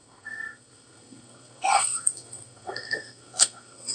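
A charging-cable plug clicking into a phone's charging port once, near the end, after a few faint handling rustles.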